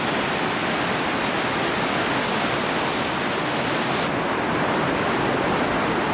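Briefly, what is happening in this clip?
Flood-swollen river rushing over a weir and churning below it: a steady, loud rush of white water.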